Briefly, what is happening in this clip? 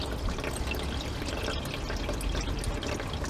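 Used engine oil pouring in a steady stream from the open sump drain hole into a plastic drain pan.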